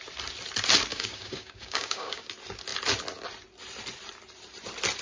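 Packaging being handled: plastic bubble wrap crinkling and a cardboard box rustling and scraping, in irregular louder bursts.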